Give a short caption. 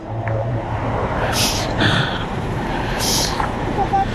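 Steady low hum of a motor vehicle engine running nearby on the street.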